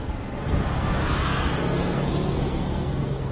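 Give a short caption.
Street traffic: motor vehicle engines running.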